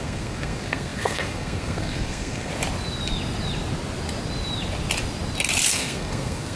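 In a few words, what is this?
knocking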